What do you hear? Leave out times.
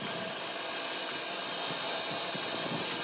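A grinding machine running as a steel kingpin blank is ground under its guard: a steady mechanical hum with a held tone and a few sharp clicks.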